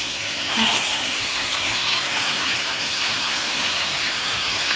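Chicken rolls deep-frying in hot ghee over a medium flame: a steady, soft sizzle of fat bubbling around the wrappers.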